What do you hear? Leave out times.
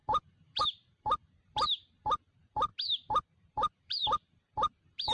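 White-breasted waterhen calling.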